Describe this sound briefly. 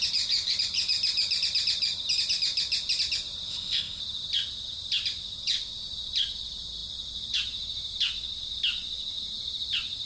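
A steady high insect drone.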